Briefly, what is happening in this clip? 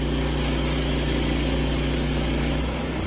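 Portable band sawmill running on its Kohler engine.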